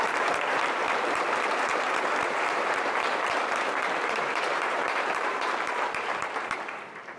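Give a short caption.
Concert-hall audience and orchestra players applauding, dense and steady, with four short high calls that rise and fall over the clapping.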